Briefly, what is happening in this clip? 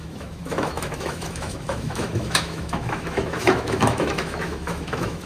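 Dairy barn sounds: a steady low hum runs under many sharp knocks and clatters, fitting cows' hooves striking a slatted concrete floor as they walk.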